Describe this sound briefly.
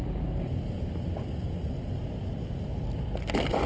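A steady low rumble.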